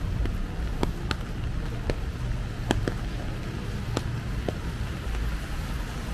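Walking in steady rain and wind: a low wind rumble on the microphone over an even rain hiss, with a handful of sharp, irregular taps through the first few seconds.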